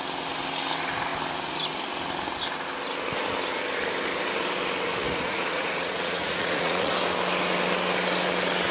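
Steady outdoor background noise: an even, wind-like hiss with a faint low hum under it, and a few faint high chirps about one and a half seconds in.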